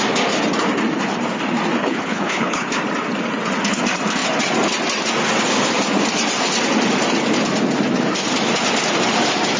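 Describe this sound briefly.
Bicycles rolling over the steel deck plates of a metal bridge that shakes as it is crossed: a steady, loud rattling clatter.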